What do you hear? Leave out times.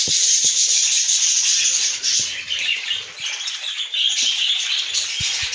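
Budgerigars calling in bursts of harsh, squawking chatter, with quieter gaps in between.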